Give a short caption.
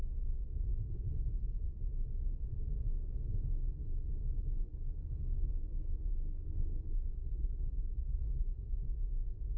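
Steady low rumble of a car on the move, heard from inside the cabin: engine and tyre noise.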